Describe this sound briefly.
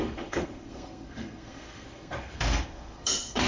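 A series of knocks and clatters of hard objects being handled.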